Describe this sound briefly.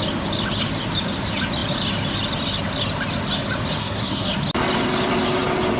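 Many small birds chirping continuously, over a low steady rumble.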